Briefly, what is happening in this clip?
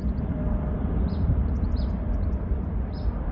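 Twin-engine jet airliner's engines rumbling as it climbs away after takeoff, with small birds chirping.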